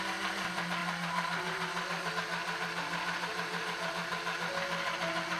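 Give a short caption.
Small DC motor of a homemade soda-can mini blender running steadily with a low, slightly pulsing hum.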